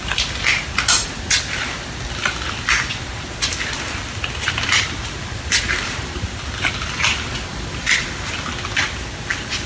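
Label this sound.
clicks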